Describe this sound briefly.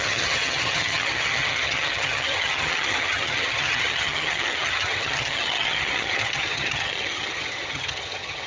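Märklin H0 model electric locomotive (E 424, no sound module) running with its train of coaches on the model railway track: a steady mechanical running noise of motor and wheels on the rails.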